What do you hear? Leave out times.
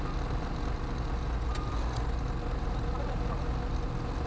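New Holland backhoe loader's diesel engine running steadily, heard from inside its cab.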